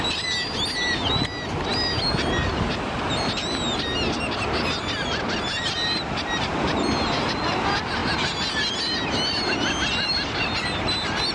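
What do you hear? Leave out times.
A flock of gulls calling over and over in short, overlapping cries, over a steady rush of surf and wind.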